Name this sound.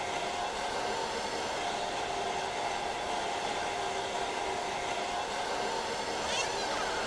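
hair dryer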